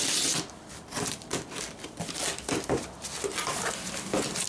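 A cardboard box being opened: the packing tape is slit with a blade and torn in a short rasp at the start, then irregular scrapes, taps and crinkles as the cardboard flaps and packing are pulled open by gloved hands.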